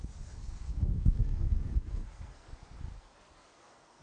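Wind buffeting the microphone outdoors: an irregular low rumble that swells about a second in and dies away by about three seconds.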